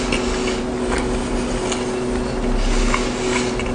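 A man chewing a small piece of tender braised beef rib with his mouth closed: faint, irregular wet mouth clicks and smacks over a steady low hum.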